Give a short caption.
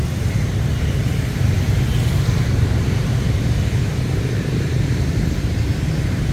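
Road traffic passing on a city street: a steady, continuous rumble of vehicles going by.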